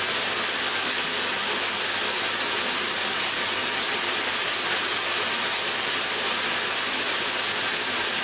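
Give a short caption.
Vacuum cleaner running steadily: a loud, unchanging rush of noise with a faint steady whine held through it.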